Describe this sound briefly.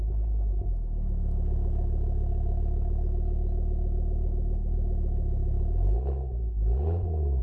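Tuned 435 bhp Ford Focus RS Mk2's turbocharged 2.5-litre five-cylinder engine through a Milltek exhaust, heard at the tailpipe. It idles steadily.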